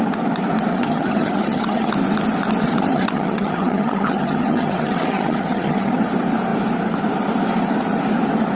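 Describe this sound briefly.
Steel spoon stirring and scraping a wet paste in a stainless-steel bowl, with many light irregular clinks of metal on metal over a steady background hum.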